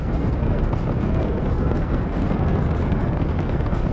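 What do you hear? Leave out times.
Steady low rumble of a Peugeot car on the move, engine and tyre noise mixed with wind buffeting the microphone.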